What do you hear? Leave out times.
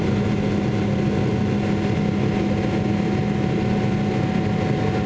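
Steady jet engine and rushing-air noise inside an airliner cabin in flight, with several steady hums running through it.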